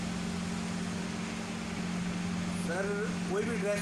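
A steady low hum and hiss of background noise, with a man's voice resuming speech about three seconds in.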